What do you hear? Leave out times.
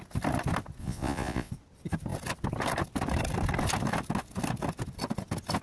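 A busy run of clicks and scrapes from clay roof tiles being handled and set back in place, and from a trowel scraping ridge pointing compound.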